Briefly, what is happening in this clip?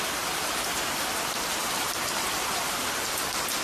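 Steady rain: an even hiss with many scattered sharp drop ticks.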